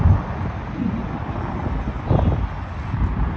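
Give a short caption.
Low, fluctuating outdoor rumble of distant vehicles.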